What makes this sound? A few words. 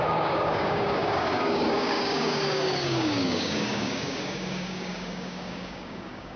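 turboprop aircraft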